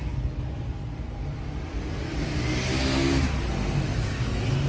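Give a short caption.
Steady low rumble of road traffic.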